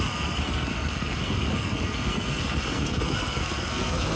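Boat's outboard motor running in gear, a steady low rumble as it holds the boat up on its trailer.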